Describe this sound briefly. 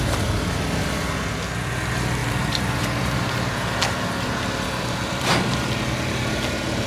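Motor vehicle engines running nearby.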